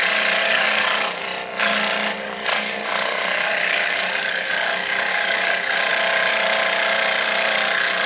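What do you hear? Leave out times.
Scroll saw running, its blade cutting through plywood: a steady motor hum under the rasping noise of the cut.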